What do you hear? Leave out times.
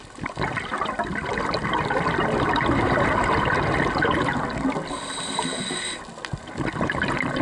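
Scuba diver breathing through a regulator underwater.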